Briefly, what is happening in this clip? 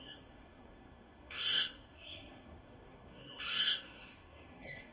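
Rainbow lorikeet calling.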